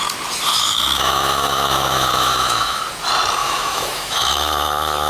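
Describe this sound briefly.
A person snoring.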